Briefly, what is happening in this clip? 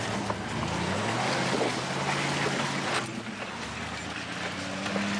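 A 4x4 truck's engine revving up and down as it drives through mud, with mud and water splashing over the windshield and body.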